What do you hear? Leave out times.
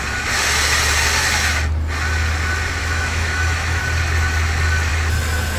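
Light clicks of thin metal wire being handled in a bench vise.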